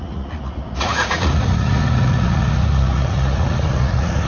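Car engine idling with a steady low hum, which comes in about a second in after a quieter stretch.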